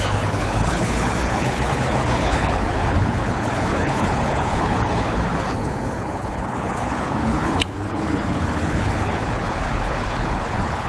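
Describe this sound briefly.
The Flying Scotsman, an LNER A3 three-cylinder Pacific steam locomotive, and its train running past close by over a level crossing: a continuous, loud mechanical noise with a heavy low end.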